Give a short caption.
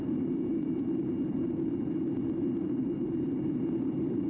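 Steady cabin noise inside a Boeing 737-800 in flight: the CFM56 turbofan engines and the airflow over the fuselage make an unchanging low hum.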